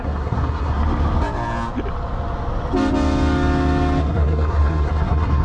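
Truck horn sounding twice, a short toot and then a steady blast of about a second and a half, over the steady drone of the lorry's diesel engine heard from inside the cab.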